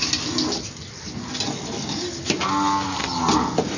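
A cow mooing once, a drawn-out call of about a second starting around two and a half seconds in, with short metallic clicks of a ladle against a steel pot.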